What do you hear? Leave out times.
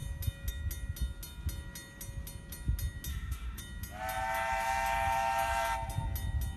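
Railroad grade-crossing mechanical bell ringing with steady, evenly repeated strokes.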